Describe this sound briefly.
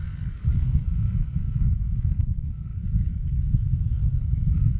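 Wind from a tandem paraglider's flight buffeting an action camera's microphone on a handheld pole: a loud, steady low rumble, with a few faint clicks.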